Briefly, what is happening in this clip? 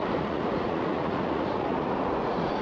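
Shallow rocky stream flowing steadily over stones.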